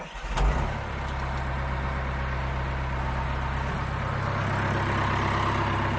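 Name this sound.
tractor engine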